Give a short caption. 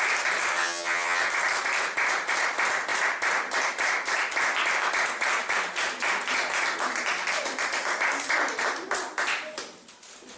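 Audience applauding.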